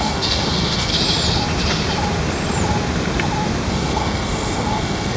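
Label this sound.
animal calls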